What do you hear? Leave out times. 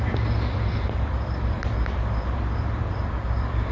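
Insects chirping: a steady high-pitched trill with a regular pulsing chirp, over a low steady rumble.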